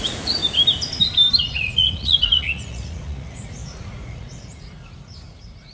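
A bird calling a quick run of short, high chirps for a couple of seconds, over a low outdoor rumble. The whole sound fades out near the end.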